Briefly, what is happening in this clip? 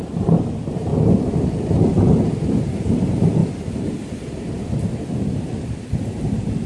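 Thunder rolling.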